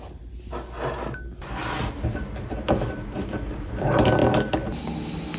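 Eggs knocking against the bowl they sit in as a hand picks them out: scattered light knocks, then a louder clatter of several quick clicks about four seconds in.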